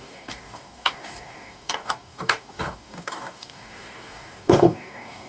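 Steel tool holders being handled on a lathe's quick-change tool post: scattered light clicks and metal knocks, the loudest a sharp clank about four and a half seconds in.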